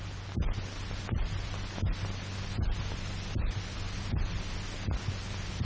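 Heartbeat beating steadily, about eighty beats a minute, over a steady low hum. It is the revived dog's heart keeping up its own rhythm once the heart-lung machine is disconnected.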